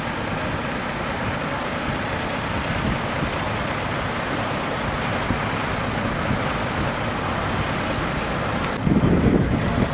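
Steady noise of heavy truck engines running. About eight and a half seconds in it gives way to louder, uneven low gusts, like wind buffeting the microphone.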